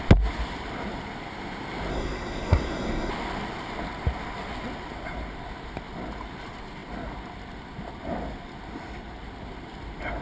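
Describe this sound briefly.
Whitewater rushing around a kayak running a rapid.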